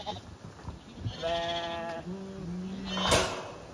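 Zwartbles sheep bleating: a higher call about one and a half seconds in, then a lower, longer one, with a short sharp noise just after three seconds.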